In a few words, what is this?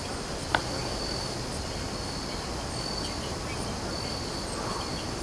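insect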